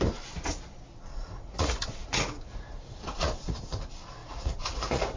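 Cardboard trading-card box being handled and opened: about half a dozen sharp taps and knocks of the box and its lid against the table and hands, spaced irregularly.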